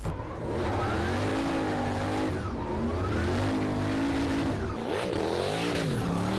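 Twin-turbo LSX V8 in a Nissan Silvia S14 drift car, revving hard at high load. It starts abruptly just after the opening, and its pitch swings up and down again and again as the throttle is worked.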